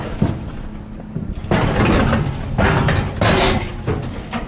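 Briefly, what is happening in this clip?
Stainless-steel Broil-Mate gas barbecue being heaved into a minivan's cargo area.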